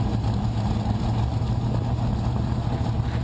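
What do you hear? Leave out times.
Several dirt-track stock car engines idling together with a steady, low, even rumble.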